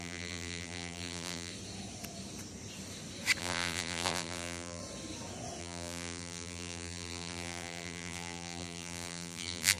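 Paper pages of a spiral-bound notebook being turned by hand: two short rustles of paper, one about three and a half seconds in and another near the end, over faint steady background noise.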